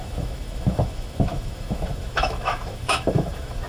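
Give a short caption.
Scattered light knocks and clicks of home-gym equipment being moved and set up, at irregular intervals.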